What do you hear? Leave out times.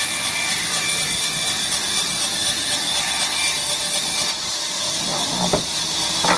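Large band saw blade cutting lengthwise through a log: a steady rasping noise with a thin high whine over the running mill.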